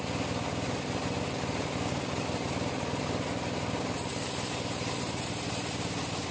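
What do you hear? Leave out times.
Bandsaw mill running steadily with a constant engine-like hum.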